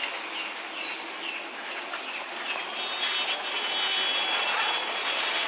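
Outdoor street ambience: a steady wash of distant traffic with short bird chirps through the first half, and a thin high steady tone in the middle.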